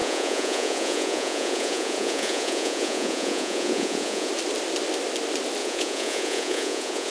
Wind in forest with creaking tree
In this sound recording we hear wind in the forest with a tree that creaks softly
trees, ambience, creaking, ambiance, forest, nature, birds, wind, ambient, birdsong, field-recording, tree